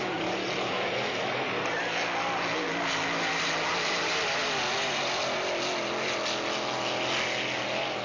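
Racing powerboat engines running at speed, a loud, steady engine drone as the boats race past.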